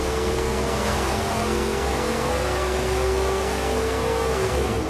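540-cubic-inch big-block V8 running flat out on an engine dynamometer in a full-power test pull, its pitch rising steadily as the revs climb. Near the end the throttle comes off and the pitch falls.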